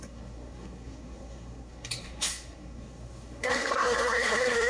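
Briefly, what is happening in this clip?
KitchenAid stand mixer running, its beater working thick batter in a stainless steel bowl, with a few clicks as a silicone spatula scrapes and taps the bowl.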